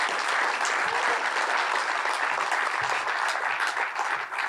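Audience applauding steadily, the clapping starting to die down near the end.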